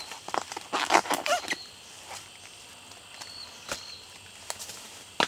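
Crackling and rustling of dry bamboo leaves, with sharp knocks, as bamboo shoots are cut and tossed into a woven back basket. There is a busy cluster of sounds between about a half and one and a half seconds in, a single knock a little past the middle, and another cluster near the end.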